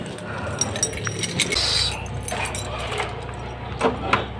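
A bunch of keys on a metal carabiner jangling and clinking as they are handled, then a key being fitted into a doorknob lock near the end.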